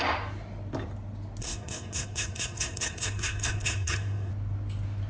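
A sharp knock, then a fine-mesh stainless-steel sieve shaken quickly over a glass bowl to sift flour, cocoa powder, baking powder and salt: a rapid run of scratchy rattles, about six a second, for a couple of seconds.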